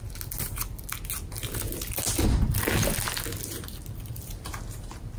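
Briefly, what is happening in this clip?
Foam-bead slime being squeezed, folded and kneaded by hand: irregular crackling and crinkling pops as the beads and slime are worked, with a couple of short pauses.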